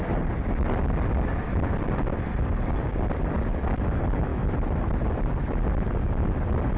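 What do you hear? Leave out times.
Wind buffeting the microphone of a camera on a moving road bike: a loud, steady, low rumble of air noise.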